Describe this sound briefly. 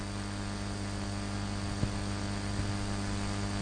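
Steady electrical mains hum: a low drone with a buzz of higher tones above it, slowly growing louder.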